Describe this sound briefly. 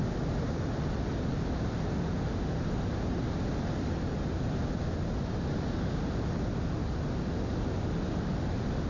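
Loud, steady rush of airflow and engine-propeller noise on a camera mounted on a Piper Cherokee's stabilator.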